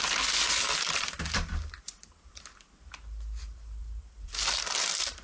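Plastic packaging crinkling and rustling as a hand rummages inside a plastic mailer bag. It eases to a few light clicks about one and a half seconds in, then rises to a louder burst of crinkling near the end.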